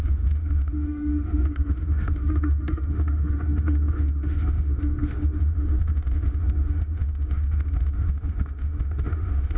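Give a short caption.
Mountain bike rolling fast down a dry dirt trail: heavy wind rumble on the camera mixed with the steady hum of knobby tyres on hard-packed dirt. Frequent small clicks and knocks come from the bike rattling over bumps and stones.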